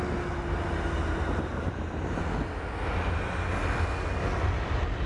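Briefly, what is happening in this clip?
Jet airliner engines rumbling during a landing.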